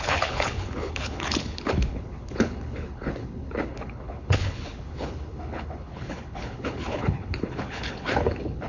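A bite into a crispy fried chicken sandwich with bacon, then steady chewing, with many small irregular crunches.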